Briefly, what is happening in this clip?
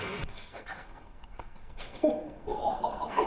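Men laughing hard.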